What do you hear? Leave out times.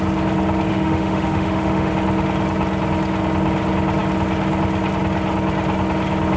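Plastic shredder driven by an 8 hp diesel engine, running at a constant speed with a steady hum that does not change.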